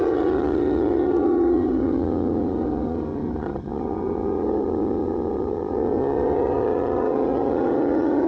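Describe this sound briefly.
Yamaha R3's 321 cc parallel-twin engine through an Arrow aftermarket exhaust, heard from the saddle while riding.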